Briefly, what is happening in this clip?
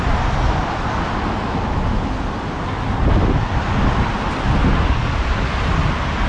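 Wind buffeting the microphone: a dense low rumble that swells and eases.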